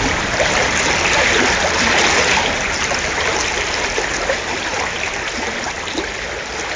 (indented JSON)
{
  "title": "Troyes, France - Tributary stream",
  "date": "2017-08-03 09:35:00",
  "description": "In Troyes, there's a lot of tributary streams, affluents and canals, nourishing the Seine river. This is here one of the alive stream, joining the Seine river : the Trevois canal.",
  "latitude": "48.30",
  "longitude": "4.08",
  "altitude": "103",
  "timezone": "Europe/Paris"
}